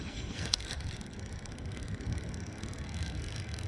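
A cast with a baitcasting rod and reel: a rush of movement as the rod swings overhead, then a single sharp click just under a second in, followed by a faint, softly repeating whir from the reel.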